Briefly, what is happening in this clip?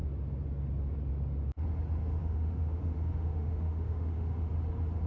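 Steady low rumble of road and engine noise from an SUV driving along a highway.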